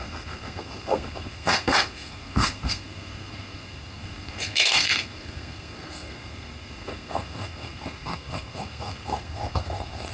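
Pencil sketching on a stretched canvas held on an easel: a few soft knocks as the canvas and pencil are handled, a short scratchy noise about halfway through, then light pencil strokes ticking on the canvas, about three or four a second, in a near-silent room.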